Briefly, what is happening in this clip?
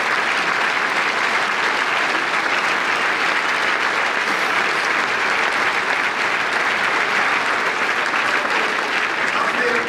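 Theatre audience applauding steadily.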